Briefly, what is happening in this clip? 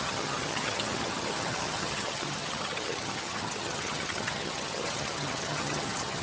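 Heavy downpour from a wet-season weather front pouring onto a lake surface: a steady hiss of rain on water, with scattered sharper taps from drops landing close by.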